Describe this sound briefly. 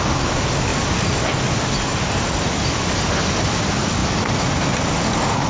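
Outdoor field ambience: faint high insect chirping that comes and goes over a steady low hiss.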